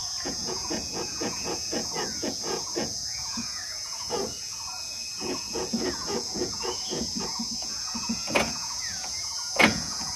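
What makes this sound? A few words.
insects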